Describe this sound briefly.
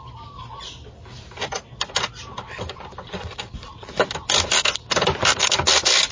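Hands working plastic trim and screws under a scooter's floorboard: scattered clicks and taps.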